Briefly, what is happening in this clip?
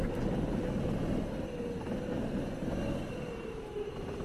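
Kart engine heard from the driver's seat at racing speed, its revs climbing along the straights and falling off into the corners.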